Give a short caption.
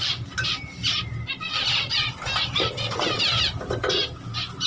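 Several finches chirping with many short, high calls in quick runs, with a few light knocks as a clay nest pot is handled. A low steady hum sits underneath.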